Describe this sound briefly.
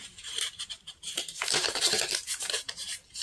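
Small paper slips being folded and creased by hand: irregular crisp crackling and rustling of paper.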